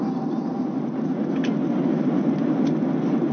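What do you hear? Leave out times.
Steady cabin noise of an airliner in cruise: the even rush of engines and airflow.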